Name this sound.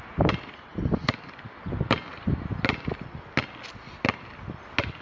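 basketball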